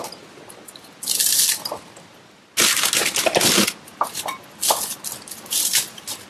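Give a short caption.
Plastic inner wrapper of a Weet-Bix cereal box being torn open and handled.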